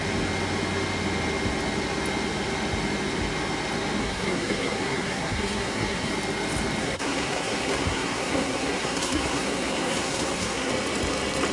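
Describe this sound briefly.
Coated chicken breasts pan-frying in hot oil in a cast-iron skillet.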